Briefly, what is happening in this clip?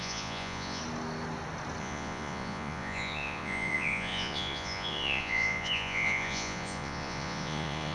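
Garden songbirds singing in repeated short, chirping phrases, over a steady low hum.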